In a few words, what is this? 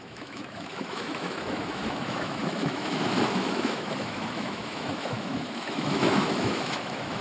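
waves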